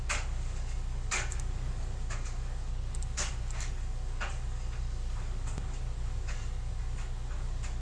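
Regular ticking, about one sharp tick a second, over a steady low hum.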